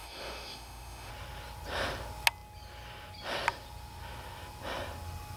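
A person breathing close to the microphone: four breaths about a second and a half apart. Two sharp clicks fall between them, and a faint steady tone runs underneath.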